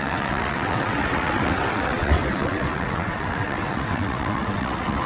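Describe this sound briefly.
Steady road traffic noise of passing cars.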